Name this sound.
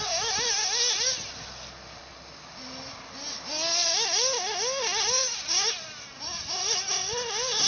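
RC car engine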